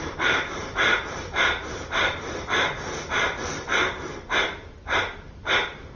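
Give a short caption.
Kundalini breath of fire.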